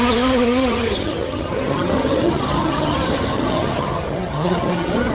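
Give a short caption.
Several radio-controlled short course race trucks running around the track together, their motors whining in overlapping pitches that rise and fall repeatedly as they accelerate and slow for the corners.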